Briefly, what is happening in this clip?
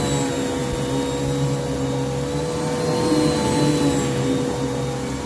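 Bissell Lift-Off Revolution Turbo upright vacuum cleaner running steadily while it is pushed over carpet, picking up hair and fluff.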